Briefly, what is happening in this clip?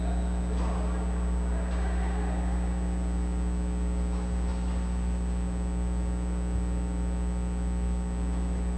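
Steady electrical mains hum on the recording.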